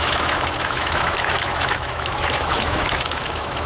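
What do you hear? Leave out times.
Water trickling and running steadily into a pond, with a low steady hum underneath and a few faint clicks and splashes.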